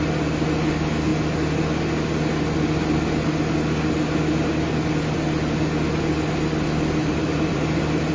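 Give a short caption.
Air purifier fan running with a steady hum and hiss and a constant low tone.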